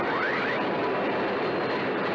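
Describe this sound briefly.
Steady rushing cockpit noise of a McDonnell Douglas DC-10 as recorded on its cockpit voice recorder, with a faint steady high tone.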